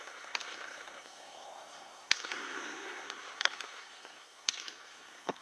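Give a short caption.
Baseballs popping into leather gloves during a game of catch.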